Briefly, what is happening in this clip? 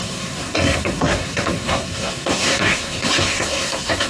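A spatula is stirring and scraping chopped onions and green onions around a stainless steel pot.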